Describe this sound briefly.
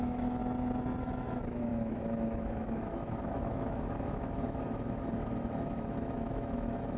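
BMW E30 325is SpecE30 race car's straight-six engine running hard under racing load.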